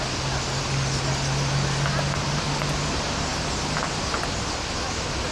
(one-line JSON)
{"title": "Rijeka, Croatia, Mrtvi Kanal Birds Fall - Immigration Birds", "date": "2012-10-20 18:30:00", "latitude": "45.33", "longitude": "14.45", "altitude": "2", "timezone": "Europe/Zagreb"}